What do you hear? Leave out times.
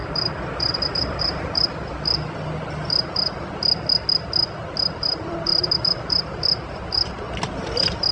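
A cricket chirping: short, high chirps on one pitch in irregular runs, with a few faint knocks.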